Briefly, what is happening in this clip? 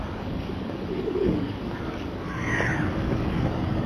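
Steady outdoor background noise with a few short bird calls.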